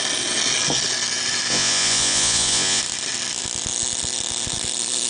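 Handheld high-voltage zapper buzzing steadily with its output turned up, with a rapid crackle of electrical discharge from about two seconds in to about five seconds in.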